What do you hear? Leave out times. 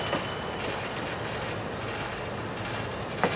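Slow-moving passenger train of EMD F40PH-2 locomotives and coaches on curved track.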